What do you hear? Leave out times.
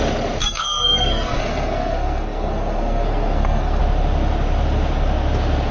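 Heavy diesel truck engine idling steadily.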